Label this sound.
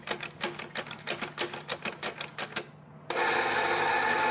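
coffee grinder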